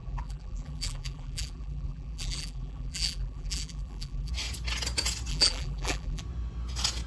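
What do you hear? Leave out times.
Metal clinking and scraping as a long threaded rod is slid into the front axle tube and worked into place: a run of short, irregular clicks and rasps.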